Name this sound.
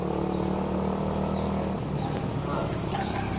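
insects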